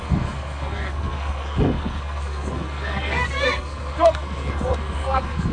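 Outdoor football pitch sound: distant voices over a steady low rumble. A high-pitched shouting voice rises and falls about three seconds in, and a short sharp thump comes just after four seconds.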